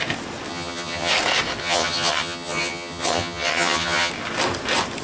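Kitchen knife cutting into the rind of a whole raw jackfruit: a series of short rasping strokes, with a sharper click about three seconds in.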